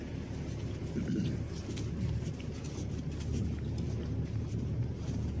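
Footsteps across a muddy concrete farmyard over a low steady rumble, with one brief low sound about a second in.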